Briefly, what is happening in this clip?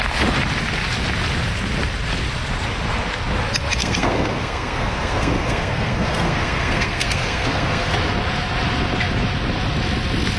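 Wind rushing over the on-board camera microphone of a moving mountain bike, with tyres rolling on a gravel track. A few short clicks and rattles from the bike come through.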